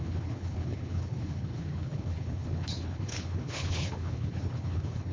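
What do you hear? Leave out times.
Close-miked eating of snow and Dungeness crab.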